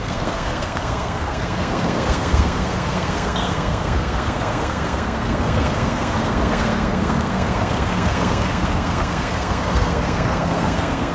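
Low steady drone of a large bulk carrier under way, over the wash of wind and water, growing slightly louder as the ship draws close.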